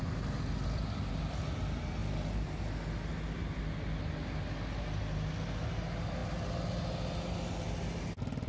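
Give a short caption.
Small tractor engines running steadily as a line of little antique and garden tractors drives past.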